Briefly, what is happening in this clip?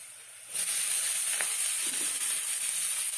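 Hot oil and fried onions sizzling as handfuls of chopped greens go into the pot.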